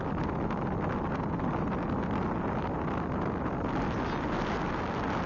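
Strong wind buffeting the microphone: a loud, steady rumble and hiss that cuts in suddenly.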